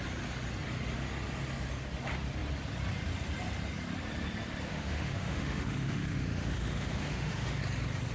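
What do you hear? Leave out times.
Motor traffic on the beach road.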